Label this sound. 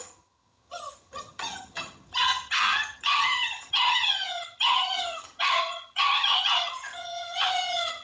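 puppy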